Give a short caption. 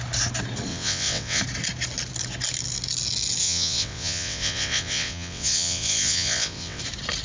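Old lined paper being torn and handled by hand: a run of short, irregular rips and crinkles.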